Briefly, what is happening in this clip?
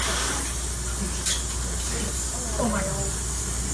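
A steady hiss over a low hum.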